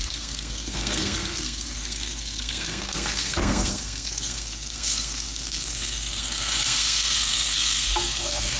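A beef burger patty sizzling in grease in an electric skillet, with a metal spatula scraping and working it. There is one sharp knock about three and a half seconds in, and the sizzle grows louder for a couple of seconds past the middle.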